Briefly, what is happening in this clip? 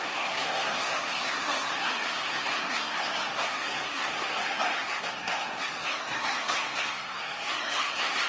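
Freight train of coal-loaded open wagons rolling past, with wheels clattering rhythmically over rail joints and points.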